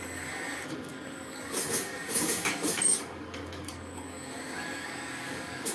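Electric motors and gearing of a large radio-controlled model mining loader whirring and clattering in short spells as it is driven, with a sharp short clack about three seconds in.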